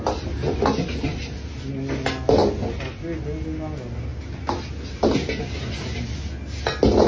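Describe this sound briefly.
A metal ladle clanking and scraping against a wok as egg fried rice is stirred and tossed, in repeated sharp strikes that come in clusters, over the steady rushing of the wok range's gas burner.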